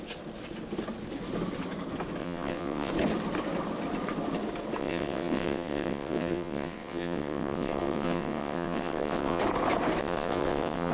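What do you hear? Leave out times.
Sondors MadMods electric bike ridden over a bumpy dirt trail, its frame rattling and knocking.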